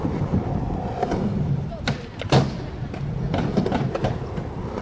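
People talking, with two sharp clacks of a skateboard hitting concrete about two seconds in.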